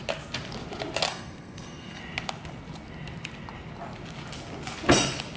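Becker BK7 fixed-blade knife cutting along a tilapia being filleted: scattered small clicks and scrapes of the blade on the fish, with one louder knock just past four and a half seconds in.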